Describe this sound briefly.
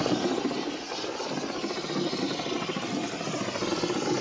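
Stucco hand hopper gun spraying an acrylic dash finish coat onto a wall.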